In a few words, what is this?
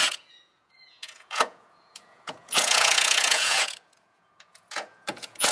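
power tool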